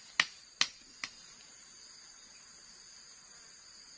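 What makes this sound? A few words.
bamboo stake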